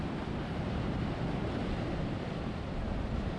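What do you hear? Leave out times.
Ocean surf washing steadily against the shoreline rocks, with wind rumbling on the microphone.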